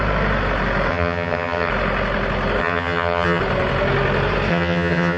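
Tanker truck's engine running steadily as the truck drives slowly.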